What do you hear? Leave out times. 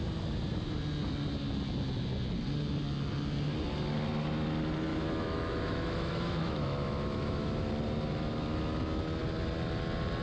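Racing motorcycle engine heard from onboard, pulling hard and rising in pitch as it accelerates.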